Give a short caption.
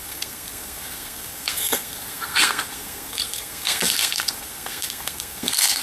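Plastic food packaging crinkling in hands, a few short scattered rustles over a quiet room.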